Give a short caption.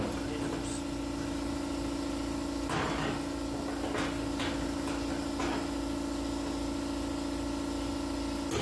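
Metal locking welding clamps clanking against a sheet-metal panel as they are handled, with several sharp knocks at irregular intervals, over a steady hum.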